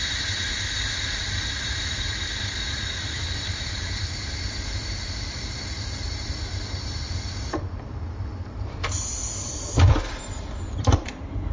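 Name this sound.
pressure cooker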